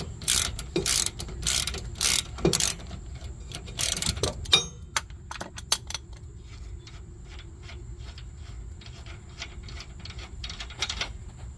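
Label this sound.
ratchet wrench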